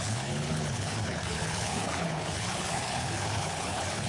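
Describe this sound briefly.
Several compact demolition-derby cars' engines running together, revving and dropping back as the cars push and shove against one another, with a few bangs of cars hitting.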